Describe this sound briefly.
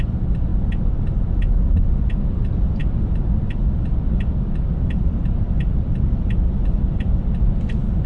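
Elevated subway train running and clattering on the steel el structure overhead, heard from inside a car waiting beneath it.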